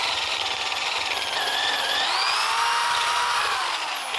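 Electric drill with a 1¼-inch wood bit boring through the bark into a log. The motor runs continuously while chips are thrown out, and its whine dips and rises in pitch as the bit loads up in the wood.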